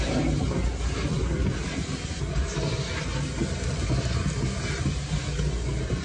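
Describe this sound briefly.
Car-wash vacuum running steadily inside the car: a loud, even rushing hiss over a low drone, with a few small knocks.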